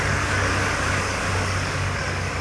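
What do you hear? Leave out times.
Salon Car Naniwa tourist train running past on an elevated railway.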